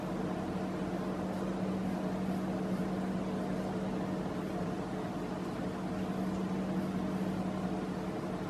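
Steady low mechanical hum over a faint even hiss: room tone.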